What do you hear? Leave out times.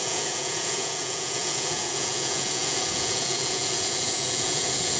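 JetCat P-80 model jet turbine running on the ground.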